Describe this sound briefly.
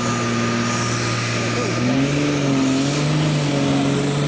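Modified pulling tractor's diesel engine running flat out under load as it drags the weight sled, black smoke pouring out.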